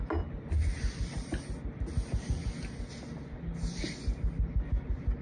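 Hands rubbing together to brush off powdery cornstarch, in several short spells of dry rubbing noise, over soft, regular chewing close to the microphone.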